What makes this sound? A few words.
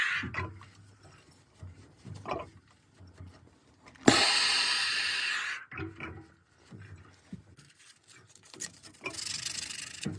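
sanding cloth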